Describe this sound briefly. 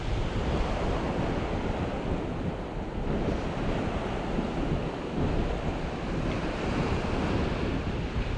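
Gulf of Mexico waves breaking and washing up the sand in steady surges.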